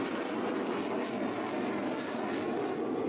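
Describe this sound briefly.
Jet engine of a Thunderbirds F-16 fighter making a low pass.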